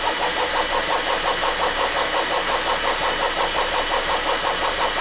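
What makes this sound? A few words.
3D printer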